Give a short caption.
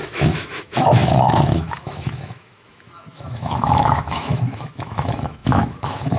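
English bulldog growling in play with a tennis ball in its mouth.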